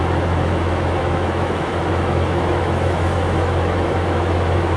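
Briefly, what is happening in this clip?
Berns Air King 20-inch box fan running steadily: a low motor hum under a broad whoosh of moving air.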